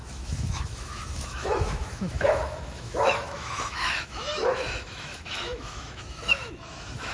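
A dog barking and yipping in a string of short calls, starting about one and a half seconds in and running for several seconds.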